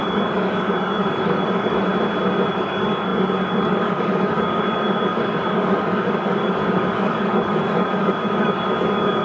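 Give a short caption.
Interior running sound of a Hokuetsu Express HK100 electric railcar under way: steady wheel and track noise with a constant high whine from its Mitsubishi IGBT-VVVF inverter and MT68 traction motors.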